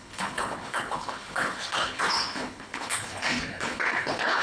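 Table tennis rally: the ball clicking off the bats and bouncing on the table in quick succession, several hits a second, starting about half a second in. A sharp tap near the end.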